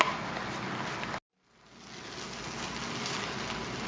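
Rice, pasta and vegetables sizzling in a hot pan while being stirred and tossed with wooden spatulas, with a few sharp clacks of spatula on pan near the start. The sound drops out completely for a moment about a second in, then fades back.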